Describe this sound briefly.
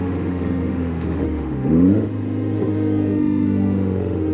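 Mitsubishi Lancer Evolution X's turbocharged 2.0-litre four-cylinder, with full titanium exhaust and open dump, heard from inside the cabin while driving.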